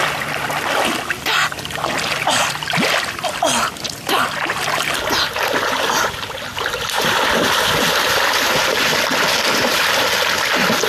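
Water splashing and sloshing as a person swims and kicks through a shallow muddy pond. The splashes come irregularly at first, then turn steadier and louder from a little past the middle.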